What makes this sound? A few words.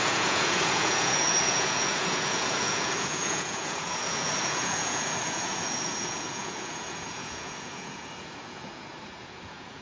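passenger train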